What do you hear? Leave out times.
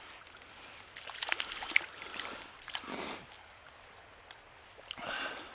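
Water splashing in irregular bursts as a hooked small brown trout thrashes at the surface and is grabbed by hand in a shallow stream.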